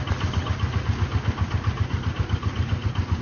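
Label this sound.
engine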